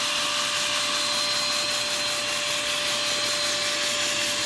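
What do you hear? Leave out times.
A small vacuum cleaner running steadily, its hose sucking air through a Lego two-cylinder oscillating-piston vacuum engine, giving a constant rush of air with a steady whine over it.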